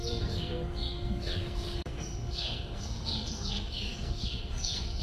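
Small birds chirping, a quick falling chirp about twice a second, over a low steady rumble.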